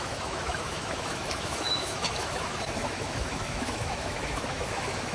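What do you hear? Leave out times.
Steady rushing of running water.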